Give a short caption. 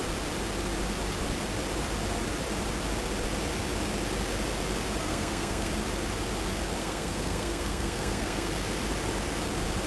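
Steady background hiss with a low hum and no distinct sound events: room tone while fine wires are twisted by hand.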